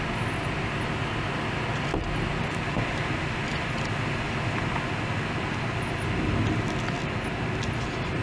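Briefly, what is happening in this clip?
Thunderstorm rain and gusting wind through trees: a steady rushing hiss. It is broken by a few sharp ticks.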